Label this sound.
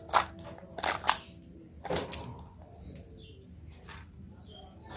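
seeds rattling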